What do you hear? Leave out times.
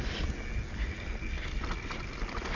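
Wind buffeting the action camera's microphone over a mountain bike's tyres rolling down a dirt singletrack, with small knocks and rattles from the bike over the bumps.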